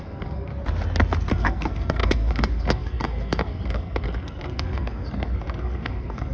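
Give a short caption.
Footfalls of several sprinters on grass close to a ground-level microphone.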